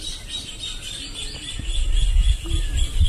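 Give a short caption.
Green-winged saltator (trinca-ferro) singing faint whistled phrases amid thin high bird chirps.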